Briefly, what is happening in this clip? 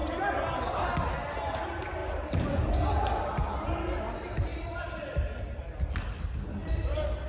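Indoor volleyball play in a large gymnasium: thuds of the ball being hit and bouncing on the hardwood court, mixed with players' voices calling out, all echoing in the hall.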